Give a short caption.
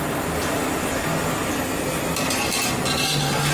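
A low steady hum that fades in and out.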